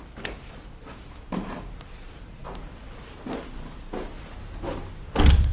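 Interior door being handled and opened: a string of short clicks and knocks about once a second, with one loud, heavy thump shortly before the end.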